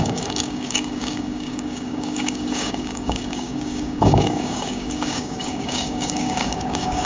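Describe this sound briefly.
Sharp knocks and clicks at irregular intervals, about a dozen, as a steel needle roller bearing is handled and knocked on a workbench while grease is packed into it, over a steady low hum.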